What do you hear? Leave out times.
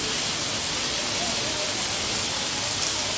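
Steady rain falling on foliage, an even hiss.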